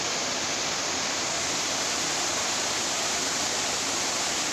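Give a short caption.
Tiered waterfall running steadily into a pool.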